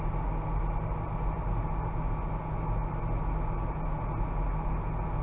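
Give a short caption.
John Deere 6190R tractor's six-cylinder diesel engine running steadily, heard from inside the cab as a constant low drone with a faint higher hum.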